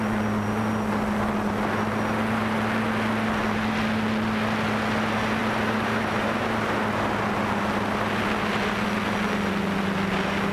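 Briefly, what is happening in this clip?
F330 quadcopter's brushless motors and propellers running steadily, heard from its onboard camera as a loud, steady hum with a rush of wind over the microphone.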